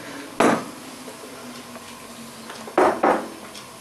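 Metal cookware clanks: one sharp knock with a short ring about half a second in, then two more close together near the end, as of a steel wok, its lid or spatula, and dishes being handled at the stove.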